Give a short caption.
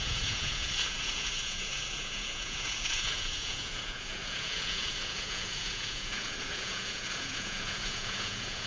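Steady rush of a flyboard's water jets and wind on the microphone, with a low hum from the jet ski engine that pumps water up its hose.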